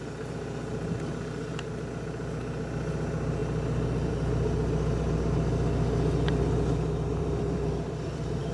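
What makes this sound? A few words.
excavator engine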